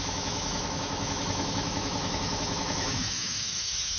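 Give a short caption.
Small steam tank locomotive hissing loudly as steam blows out at its side while it pulls away.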